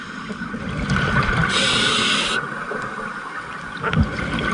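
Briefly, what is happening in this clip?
A scuba diver breathing through a regulator underwater.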